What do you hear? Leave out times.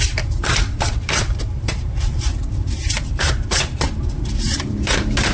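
Tarot cards being shuffled by hand: a string of irregular, quick papery clicks and flicks.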